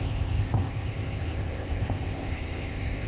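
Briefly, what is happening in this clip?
GMC hi-rail pickup truck rolling past on the rails, its engine running with a steady low hum and a few sharp clicks from the truck on the track.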